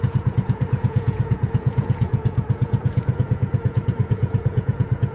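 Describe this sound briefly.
A small boat's engine running steadily under way, with an even, rapid pulse.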